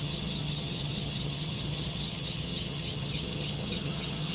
Sec., Ji'an Rd., Ji'an Township - Under the tree
Traffic Sound, Cicadas sound, Hot weather
Zoom H2n MS+XY